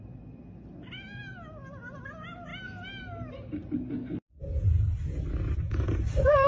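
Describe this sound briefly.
Kitten yowling and meowing.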